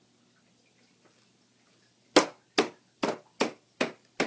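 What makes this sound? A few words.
PVC pipe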